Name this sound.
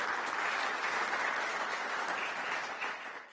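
applause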